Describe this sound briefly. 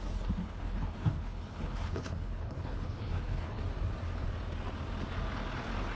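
Steady low rumble of a pickup truck engine running.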